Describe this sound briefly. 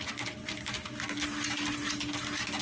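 A corgi's claws and paws pattering on a moving treadmill belt in quick, steady ticking steps.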